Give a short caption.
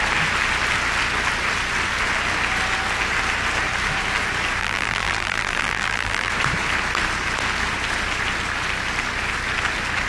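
Audience applauding steadily in a large hall.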